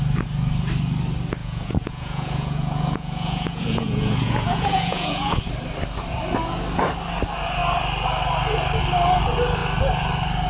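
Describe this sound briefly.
Indistinct voices over a steady low hum, with occasional sharp clicks.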